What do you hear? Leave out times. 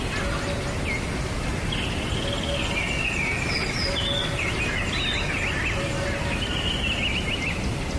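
Outdoor ambience of several birds chirping and calling over a steady background hiss.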